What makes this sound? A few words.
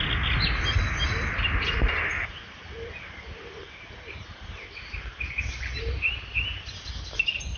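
bird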